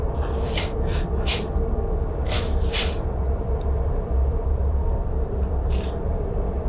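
Steady low rumbling drone with a constant faint hum above it, crossed about six times by short hissing sounds.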